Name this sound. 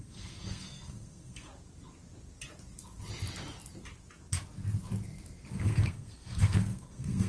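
paint roller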